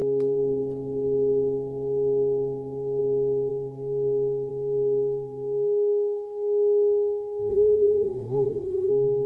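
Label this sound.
singing bowl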